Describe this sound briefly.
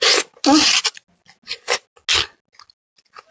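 Close-miked eating: a plastic spoon scraping pieces of fried tofu out of a stone mortar and mouthfuls being chewed.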